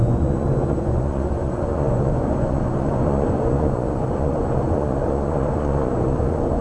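Twin Austro AE300 turbodiesel engines of a Diamond DA42 NG running steadily on the ground, warming up to bring the gearbox temperature into the green before the run-up.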